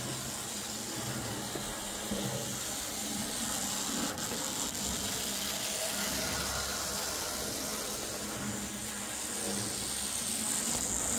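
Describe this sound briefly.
Tri-ang Stephenson's Rocket OO model locomotive running along the track after repair, its small X500 motor and gearing giving a steady high whir that grows louder and softer as it moves around the layout.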